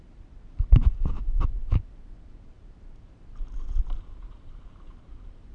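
Four or five sharp knocks in quick succession on a kayak, the loudest sound here. Later comes a brief whir from a spinning reel being cranked, over low water noise against the hull.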